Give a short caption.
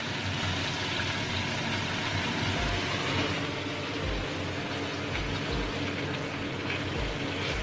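Small shorputi (puthi) fish sizzling steadily as they fry in hot mustard oil in a wok.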